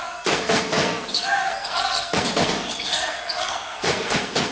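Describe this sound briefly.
A handball bouncing on a wooden sports-hall floor.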